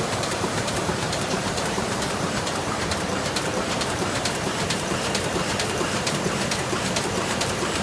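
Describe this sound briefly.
DLG FMQF 1480 automatic flute laminator running at speed: a steady, dense mechanical clatter of rapid fine clicks that holds even throughout.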